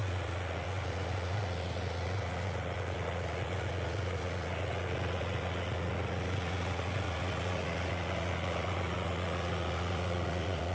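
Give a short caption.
Sonalika 750 tractor's diesel engine running steadily under heavy load, pulling a disc harrow through the soil, a constant deep drone with black smoke from the exhaust.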